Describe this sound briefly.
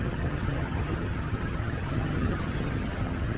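City street traffic.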